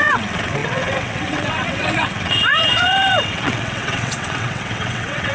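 A person's voice calls out twice in drawn-out shouts, each rising then falling: one right at the start and a louder one about two and a half seconds in. Under them runs the steady low hum of a vehicle engine idling.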